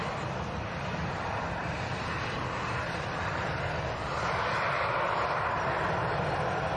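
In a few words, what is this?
jet engine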